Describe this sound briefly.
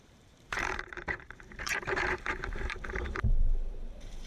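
Water noise on an underwater camera.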